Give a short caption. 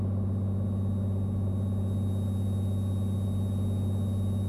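Cessna 182 Skylane's six-cylinder piston engine and propeller droning steadily in flight, heard from inside the cockpit.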